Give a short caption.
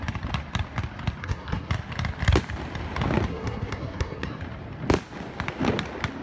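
Fireworks display: a fast run of sharp bangs from launches and bursts.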